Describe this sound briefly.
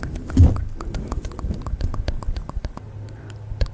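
Close-miked wet mouth sounds: rapid clicks and smacks of lips and tongue, over soft low thuds.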